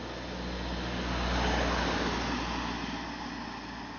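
An estate car passing close by from behind: its tyre and engine noise swells to a peak about two seconds in, then fades as it drives away.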